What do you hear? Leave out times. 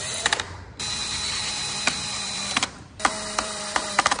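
Handheld drill with a screwdriver bit driving screws into a wooden model-truck chassis, its motor spinning in four runs with short stops between them. Sharp clicks come through the later runs.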